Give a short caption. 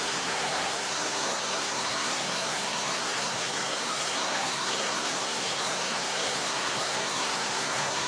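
A Kobashi puddling harrow churning muddy water in a flooded rice paddy: a steady rushing, splashing noise.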